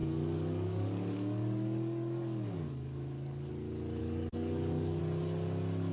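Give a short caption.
Pickup truck engine revved hard and held high during a donut, its pitch creeping up.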